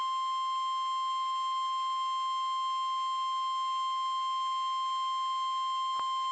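NOAA Weather Radio's 1050 Hz warning alarm tone: one loud, steady, unbroken high-pitched tone that cuts off abruptly at the end. It is the alert that an urgent weather warning broadcast is about to follow.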